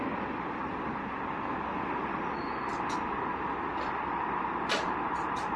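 A steady, even rumbling hum with several sharp clicks in the second half, the loudest about four and a half seconds in.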